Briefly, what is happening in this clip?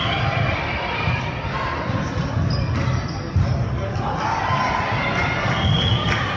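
Indoor volleyball play on a wooden gym floor: repeated sharp slaps of the ball being hit and striking the floor, mixed with players' shouted calls and chatter.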